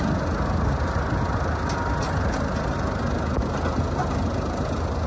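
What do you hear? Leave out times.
Case 580C loader backhoe's engine idling steadily, with a few short knocks and clanks.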